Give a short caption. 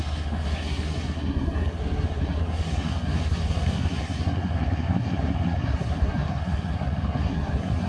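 Diesel-electric freight locomotives, one of them a Tier 4 EMD SD70ACe-T4, running at low speed with a deep, steady engine rumble.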